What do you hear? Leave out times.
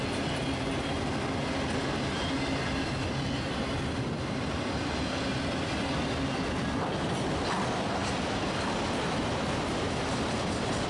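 Freight train of autorack cars rolling past close by: a steady, loud rumble and clatter of steel wheels on the rails.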